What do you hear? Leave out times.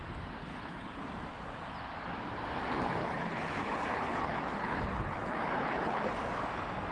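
Steady rushing wind and road noise of a moving bicycle.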